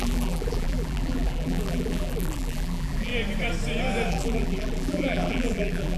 Via Vintler, Bolzano BZ, Italia - 26.10.19 - dopo una rissa al parco Vintola
Parco davanti al Centro Giovani Vintola 18: un uomo interviene a sedare una rissa tra due ragazzi.
registrato Massimo Carozzi